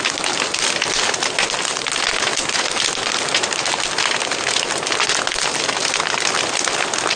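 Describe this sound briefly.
Crackling fire: irregular sharp pops and crackles over a soft hiss.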